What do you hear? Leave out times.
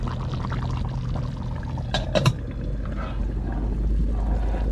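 Pots of soup and sauce simmering and bubbling on a camping gas stove, a steady bubbling sound.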